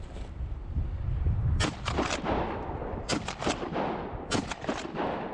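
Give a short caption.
Shotgun fired several times.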